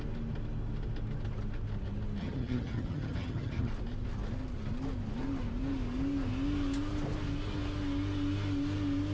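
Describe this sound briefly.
Super stock diesel four-wheel-drive pulling truck's engine running hard under load.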